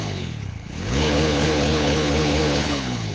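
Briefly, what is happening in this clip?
Bajaj Dominar 400's single-cylinder engine revved in six throttle blips.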